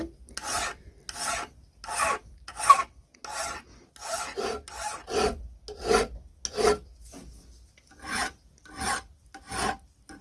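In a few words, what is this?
file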